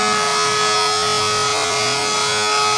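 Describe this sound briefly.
Shapeoko 3 CNC router's spindle running at a steady pitch while its bit cuts lettering into a wooden sign, the motor's whine over the rough noise of the cut.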